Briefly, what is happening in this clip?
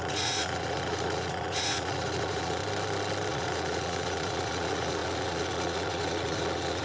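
Benchtop drill press cutting aluminium.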